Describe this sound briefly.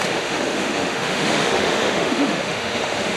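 Small waves washing steadily onto a stony loch shore, mixed with wind.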